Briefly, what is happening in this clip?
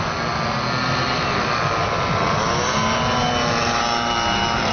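Several small model-aircraft engines of 46 to 55 size buzzing as the Panic aerobatic biplanes fly a display.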